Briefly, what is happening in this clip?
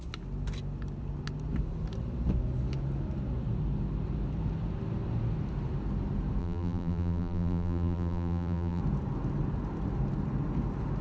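Car cabin.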